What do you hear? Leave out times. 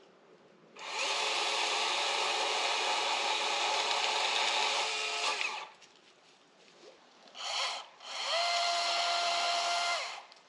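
DeWalt 60-volt battery chainsaw cutting up the top of a fallen tree.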